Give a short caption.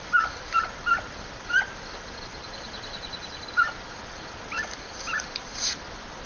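Segugio italiano hound pups giving tongue on a scent trail: short, high yelps in three bouts of four to six.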